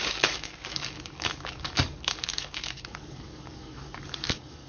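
Hands handling a stuffed passport-size traveler's notebook: papers crinkling and rustling, thinning out after about three seconds to a few light taps and clicks.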